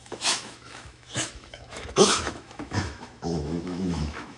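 Black Labrador grumbling and groaning in short bursts, with a longer, drawn-out groan about three and a half seconds in.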